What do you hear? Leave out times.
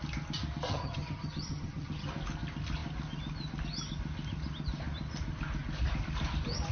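Hands swishing and splashing water in a steel basin while lemongrass stalks are washed, over a steady low pulsing engine drone.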